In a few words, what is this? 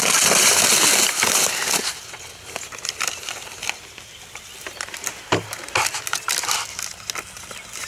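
leaf rustling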